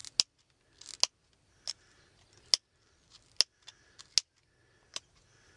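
Flint arrowhead being pressure-flaked with an antler tine: about eight sharp clicks at uneven intervals as small chips snap off one side of the point, with a few softer scrapes of antler on stone between them.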